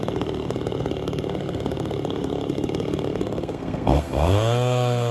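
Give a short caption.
Ported Homelite Super XL Auto two-stroke chainsaw bucking firewood logs.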